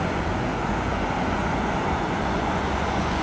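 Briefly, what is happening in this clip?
Steady engine rumble mixed with constant broad noise.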